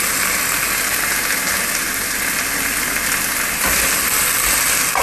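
Chicken pieces in a sauce of stock, ketchup and soy sauce sizzling steadily in a pan on the stove, with a couple of faint clicks a little after the midpoint.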